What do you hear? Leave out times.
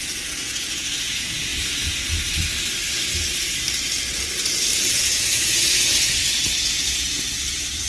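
Z scale model subway train running on its track.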